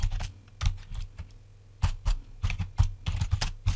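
Typing on a computer keyboard: runs of quick keystrokes with a short pause about one and a half seconds in.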